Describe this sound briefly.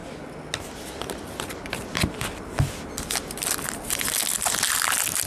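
Foil wrapper of a trading-card pack crinkling as it is torn open and handled.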